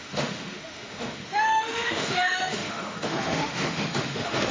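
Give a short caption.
Hall noise at a small-crowd wrestling match: a steady din of chatter.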